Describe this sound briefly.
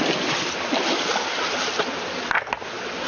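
A shallow stream running steadily, with splashing and dripping as flat stones are lifted out of the water, and a few sharp knocks of stones set down on one another.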